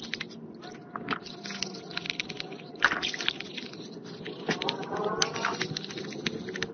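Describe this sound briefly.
Wire brush scrubbing a rusty angle grinder's housing in a tub of soapy water: irregular rasping strokes of the bristles, with splashing and dripping water.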